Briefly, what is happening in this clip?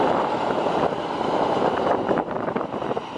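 Wheel loader's diesel engine running steadily as the machine drives over rough dirt with a wrecked car raised in its bucket.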